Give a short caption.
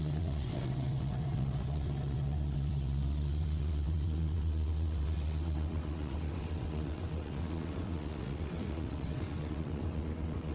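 2006 New Flyer D40LF transit bus with a Cummins ISL diesel engine, heard from inside the bus as it drives: a loud, steady low engine and drivetrain drone whose note changes a few times.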